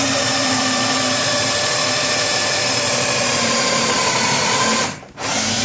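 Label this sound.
drill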